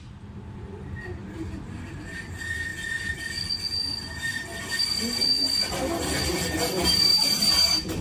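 Tram approaching on its rails, its running rumble growing steadily louder, with high steady squealing tones from the wheels over it.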